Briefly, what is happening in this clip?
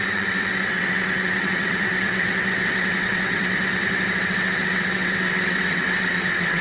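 Electric multirotor drone's motors and propellers running, heard from its onboard camera: a loud steady high whine, with lower tones that rise and fall again and again as the throttle changes.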